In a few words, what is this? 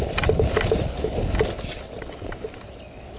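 footsteps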